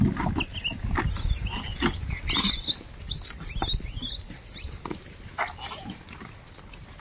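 Bunches of bananas knocked and rustled as they are pulled from a car boot, with a loud thump near the start and high squeaky animal calls in the first half.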